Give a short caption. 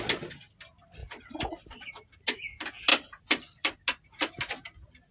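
Domestic pigeons in a wooden loft.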